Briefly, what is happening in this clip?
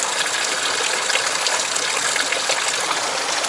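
Stream water running and trickling steadily through a rocky channel.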